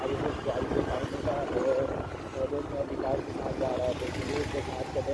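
Wind buffeting the microphone of a moving motorcycle, a steady choppy low rumble, with a voice talking indistinctly over it.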